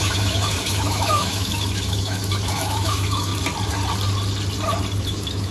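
Whole boiled eggs frying in hot oil in an aluminium pressure cooker, the oil sizzling steadily while a metal spoon turns them, with a few light clicks of the spoon against the pan. A steady low hum runs underneath.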